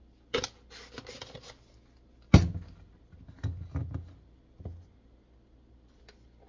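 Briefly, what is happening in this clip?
Plastic supplement tubs, their lids and a plastic scoop being handled at a stone countertop while powder is scooped into a plastic shaker bottle. The sound is a string of separate clicks, taps and knocks as lids come off and containers are set down on the counter.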